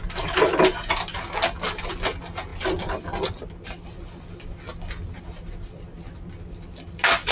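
Clear plastic bag and plastic wrapping crinkling and rustling in the hands while a wrapped china piece is taken out, with a couple of loud crinkles about seven seconds in.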